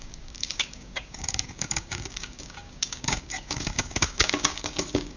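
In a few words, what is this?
soap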